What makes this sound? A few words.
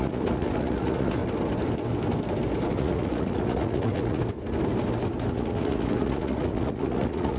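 djembe drums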